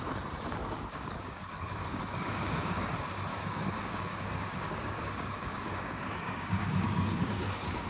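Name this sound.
car engine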